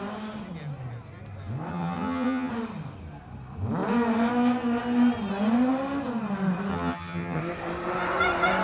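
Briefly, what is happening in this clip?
Rally cars driven hard through a tight asphalt corner, one after another: engines revving up and dropping repeatedly through gear changes and braking, with tyre squeal.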